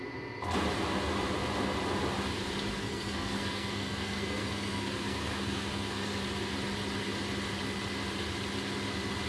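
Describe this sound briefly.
Household washing machine running: a steady motor hum with a thin high tone.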